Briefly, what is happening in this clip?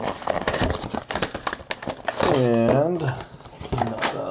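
Hands tearing open and crinkling trading-card pack wrappers and handling cardboard card boxes: an irregular run of rustles, crackles and sharp clicks, with brief humming in between.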